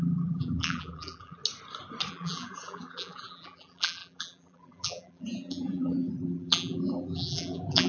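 Close-up mouth sounds of eating an ice-cream bar off a wooden stick: wet lip smacks, sucking and licking clicks. A low closed-mouth hum comes in briefly at the start and again through the second half.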